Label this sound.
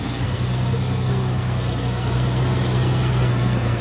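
truck engine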